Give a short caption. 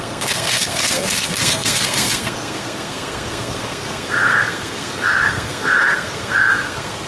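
Stone roller crushing dried red chillies and garlic on a wet stone grinding slab.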